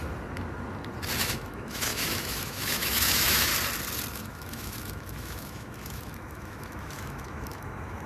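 Steady low hum of street ambience, with two short rustling, hissing noises about one and a half seconds in and from about two and a half to four seconds in, the second the louder.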